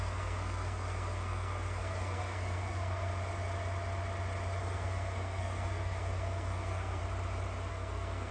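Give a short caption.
DE10 diesel locomotive's V12 diesel engine running at a steady low idle.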